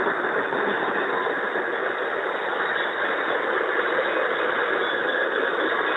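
Grain hopper wagons of a long freight train rolling past, a steady, unbroken noise of steel wheels on the rails.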